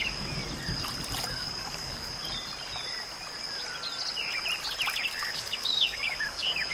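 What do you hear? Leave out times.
Outdoor nature ambience: many short bird chirps over a steady high insect drone.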